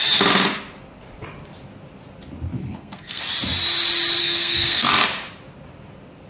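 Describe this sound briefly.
Cordless drill-driver driving the deck-plate screws home on an electric scooter.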